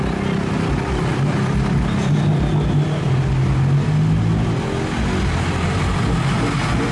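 Diesel engines of six-wheel Hino and Isuzu dump trucks running as the loaded trucks move off one after another, a low steady engine drone that rises a little in pitch in the middle.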